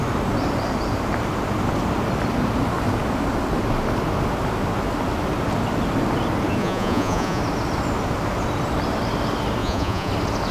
solingen-müngsten: müngstener brückenweg - the city, the country & me: on the bank of the wupper
strange situation: this place has really changed in recent years. what you see on the maps no longer exists. so it was difficult to find the correct position. sound of the wupper river and the nearby weir, tourists and a plane crossing the sky...
the city, the country & me: june 18, 2011